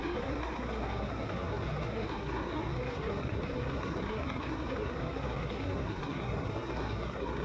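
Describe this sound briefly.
Scania P400 fire engine's diesel engine idling steadily.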